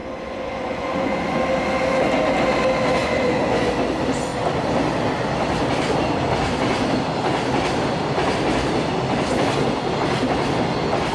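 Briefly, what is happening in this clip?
A freight train of container wagons passing close by: a steady rumble of wheels on rail with rapid clicks as the wheels cross rail joints.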